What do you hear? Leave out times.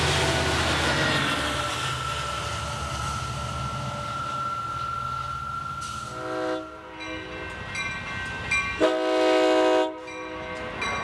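Amtrak Surfliner passenger train passing.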